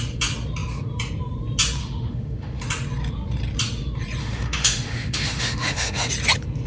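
Tip of a liquid-glue squeeze bottle scratching across a small piece of cardstock as glue is spread, with paper being handled. It comes as a string of short, irregular scratchy strokes.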